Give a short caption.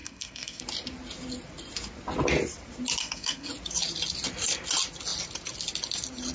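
Small screwdriver tip scraping and clicking inside the brass shell of an antique light socket while prying out its mica insulator: faint, irregular ticks and scrapes.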